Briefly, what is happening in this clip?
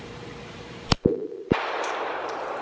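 Two sharp metallic clicks as a magazine is loaded into an SCCY CPX-3 .380 ACP pistol.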